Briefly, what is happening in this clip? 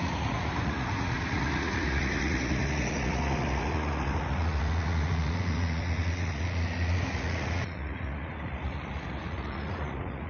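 Road traffic beside a roundabout.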